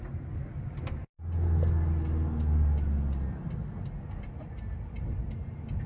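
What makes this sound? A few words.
car interior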